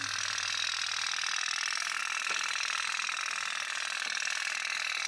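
Candle-heated pop-pop (putt-putt) toy steam boats running, with a loud, steady, rapid popping rattle like a tiny engine idling.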